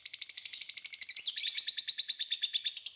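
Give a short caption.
A lovebird's long 'ngekek'.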